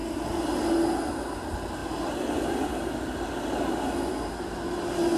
Sound effects > Vehicles
tram rain 10
motor, tram, rain